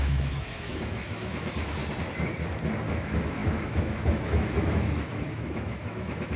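Old wooden-framed drive machinery of a historic ironworks running, with a dense, irregular clattering rumble over a hiss.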